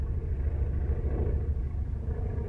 While preparing to launch skydivers an old bi-plane circles overhead the sound of the slow-revving engine echoes from the hills and surrounding landscape. MixPre 6 II 2 x Sennheiser MKH 8020s